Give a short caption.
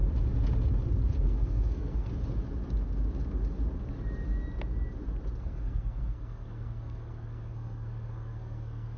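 Motor vehicle driving over a packed-snow road, a steady low rumble of engine and tyres.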